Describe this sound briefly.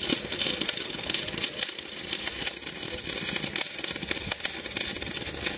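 Electric arc welding.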